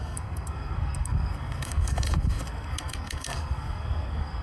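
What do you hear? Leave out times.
Footsteps over rough ground with a low rumble of phone-microphone handling noise.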